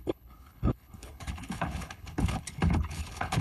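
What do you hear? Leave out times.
Cables and plugs being handled: irregular light clicks, clinks and rustling, with a few louder knocks.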